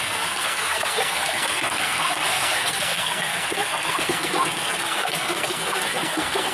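Creek water running, a steady rushing hiss with scattered small splashes and clicks.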